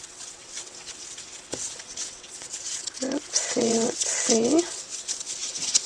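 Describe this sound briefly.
Ribbon rustling and sliding through the fingers as a bow is tied by hand, with small soft scratches and clicks of the ribbon against the card.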